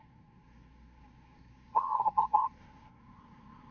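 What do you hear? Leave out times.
Zebra dove (perkutut) cooing.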